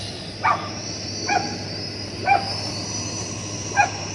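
A dog barking four short times, about a second apart, over the steady high whine of a small quadcopter drone's propellers.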